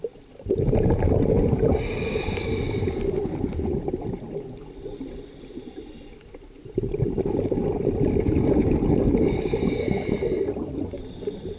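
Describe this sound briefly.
Scuba regulator breathing underwater.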